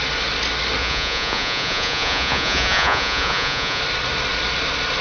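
Room tone: a steady hiss with a low hum, with a few faint clicks and a brief slightly louder rustle about three seconds in.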